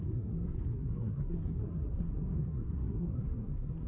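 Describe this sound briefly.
Renault Twingo I's 1.2-litre four-cylinder petrol engine and tyres on the move, heard from inside the cabin: a steady low rumble of engine and road noise, with no revving up or down.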